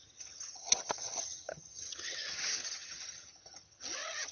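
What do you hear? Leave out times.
Nylon tent fabric rustling and handling noises as the tent door is opened, in short irregular bursts.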